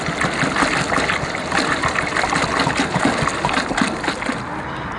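Goat's milk poured from a plastic jerrycan through a cloth strainer into a metal pot, splashing and trickling steadily; the pour dies away near the end.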